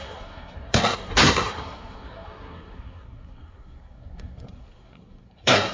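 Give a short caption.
Shotguns firing at high driven birds.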